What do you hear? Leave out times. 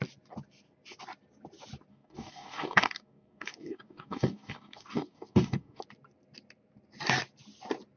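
Cardboard case being cut open and handled: a utility blade scraping along packing tape, cardboard flaps rustling and the box knocking on the table, in irregular bursts.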